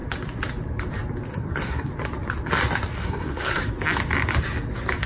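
Resealable zipper on a foil-lined freeze-dried meal pouch being pressed shut by hand: a run of small clicks and crinkles, with one louder crackle about two and a half seconds in.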